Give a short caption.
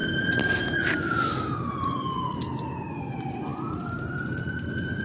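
A faint siren wails.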